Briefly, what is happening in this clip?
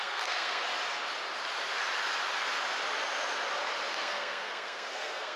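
Ice hockey play on the rink: a steady scraping hiss of skates on the ice.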